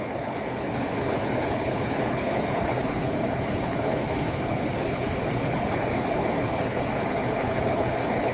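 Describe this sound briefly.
Running noise inside a BEML-built Mumbai Metro train travelling at speed on elevated track: a steady rumble of wheels on rail and the train's drive, with a faint steady high tone.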